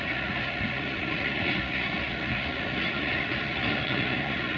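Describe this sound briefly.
Duewag class 628 diesel multiple unit's diesel engine running as it rolls slowly toward the listener.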